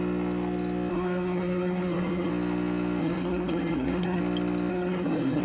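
Kenmore semi-automatic espresso machine's pump switching on abruptly and running with a steady hum, forcing hot water through the portafilter to brew a single shot of espresso.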